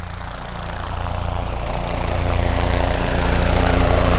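Engine running steadily at an even idle, fading in and growing steadily louder.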